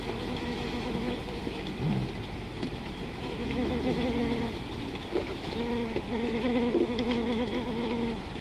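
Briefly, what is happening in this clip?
Flies buzzing close to the microphone.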